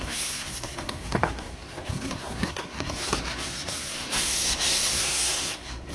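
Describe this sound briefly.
Rough, continuous rubbing or scrubbing against a surface, dotted with small clicks and knocks.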